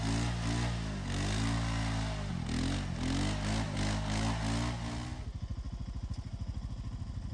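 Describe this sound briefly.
ATV engine revving hard under load in low gear, pitch rising and falling, while towing a quad stuck in mud on a tow strap.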